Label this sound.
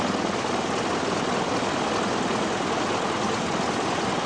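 aircraft engine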